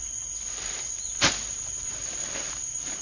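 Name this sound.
machete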